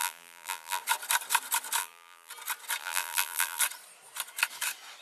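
Fresh ginger being grated on the fine side of a stainless steel box grater: quick scraping strokes, several a second, with a short pause about one and a half seconds in and another near the end.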